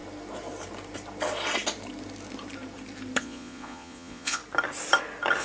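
Close-up eating sounds of raw fish-sauce-pickled blue swimming crab: a wet slurp of the juicy meat about a second in. Later, crab shell clicks against a glass dipping-sauce bowl with wet squishing as the pieces are dipped.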